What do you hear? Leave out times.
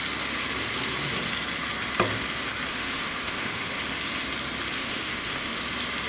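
Chicken drumsticks sizzling faintly and steadily in a frying pan of onion and cola sauce, with a few light taps of a wooden spatula against the pan.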